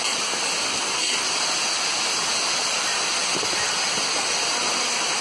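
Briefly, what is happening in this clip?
Steady rush of a waterfall cascading down a rock face.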